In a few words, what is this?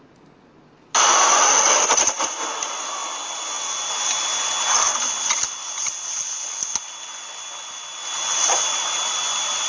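vehicle interior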